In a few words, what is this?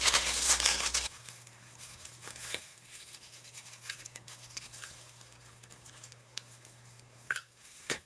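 plastic glove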